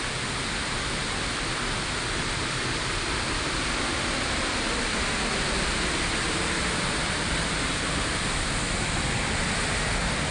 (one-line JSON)
{"title": "Shifen waterfall, Pingxi District - Waterfall", "date": "2012-11-13 14:27:00", "latitude": "25.05", "longitude": "121.79", "altitude": "185", "timezone": "Asia/Taipei"}